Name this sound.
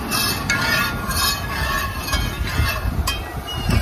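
spoon stirring pot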